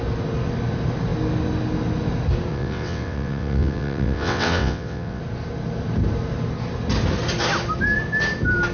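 Steady hum of running commercial kitchen equipment, broken by a few short rustling noises, with a brief whistle of two or three notes a little past the middle.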